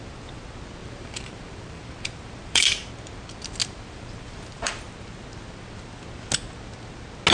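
Sharp metallic clicks and clacks from pliers working a hard-drive neodymium magnet loose from its steel bracket: a handful of isolated clicks about a second apart, then a louder clack near the end.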